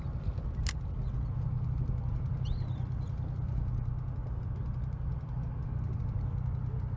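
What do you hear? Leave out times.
Steady low rumble of a charter fishing boat's engine running, with a constant low hum underneath.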